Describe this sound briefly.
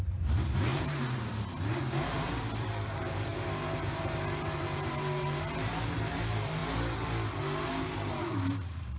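Gasser drag-race cars' engines running and revving, their pitch repeatedly rising and falling, with voices alongside.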